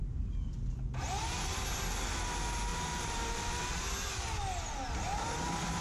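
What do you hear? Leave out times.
Homelite 16-inch corded electric chainsaw running in bursts, its motor whine sagging in pitch and recovering several times as the chain bogs in cutting brush.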